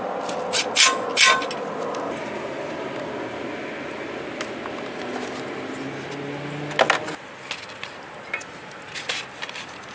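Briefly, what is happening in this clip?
Hand work on a car's cold air intake: scattered clicks and clinks of metal and plastic parts and tools being handled and fitted.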